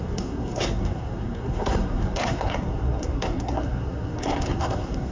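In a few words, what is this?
blender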